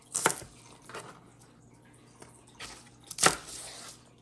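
Chef's knife chopping through a bunch of spring onions onto a plastic cutting board: two sharp chops about three seconds apart, the second louder, with a few lighter knocks between.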